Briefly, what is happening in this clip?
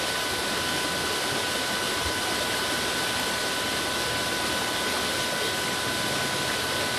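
A small rocky stream rushing over stones, a steady even water noise. Two faint steady high tones run through it.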